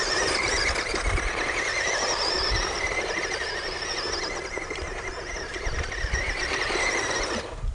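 Tamiya Sand Rover electric RC buggy driving over dirt: a high motor-and-gear whine over the crunch of the tyres throwing up dirt. It cuts off abruptly near the end.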